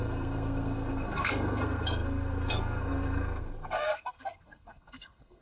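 Farm tractor engine idling steadily, with two sharp metal clanks at the hitch, then cut off suddenly about two-thirds of the way in. Hens clucking and calling follow.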